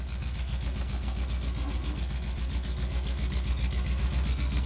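Car engine idling steadily, heard from beneath the car beside the exhaust pipes, with the exhaust making an even, rapid low pulsing. The exhaust is leaking at a joint.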